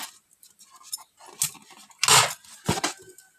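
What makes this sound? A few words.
balloon pump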